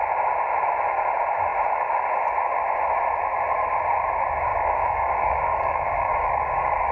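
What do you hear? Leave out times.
Kenwood TH-D74 handheld receiver with its squelch held open, giving a steady hiss of band noise from its speaker. The hiss stays clean with no whine or buzz, a sign that the car running in electric mode causes no interference.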